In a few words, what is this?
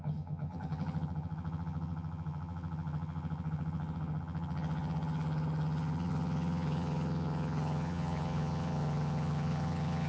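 boat engine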